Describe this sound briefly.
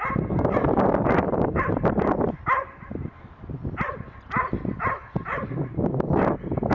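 Dog barking at the helper during protection bite-work training, lunging on a line.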